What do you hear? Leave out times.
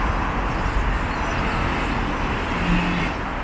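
Shallow stream water rushing steadily over a rocky bed.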